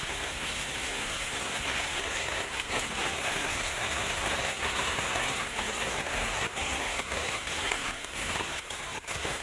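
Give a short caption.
Heavy rain pouring onto a paved footpath and road, a steady dense hiss of falling water.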